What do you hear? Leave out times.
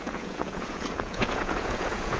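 Electric mountain bike riding over rough, dry trail: tyres crunching on dirt and loose stones and the bike rattling, a dense, uneven clatter of small knocks over a low rumble.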